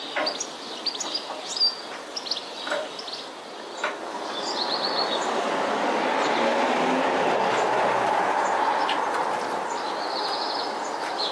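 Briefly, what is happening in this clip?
Scattered light metallic clicks and knocks from hand work fitting a motorcycle's cast-iron stand, with birds chirping in the background.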